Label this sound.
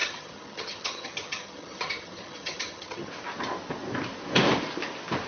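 phone keypad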